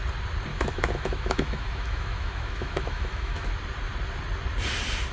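A few scattered light clicks and taps over a steady low hum, with a short burst of hiss about four and a half seconds in.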